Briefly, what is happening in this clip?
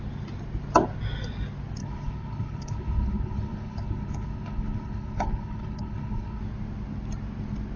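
Computer mouse clicking.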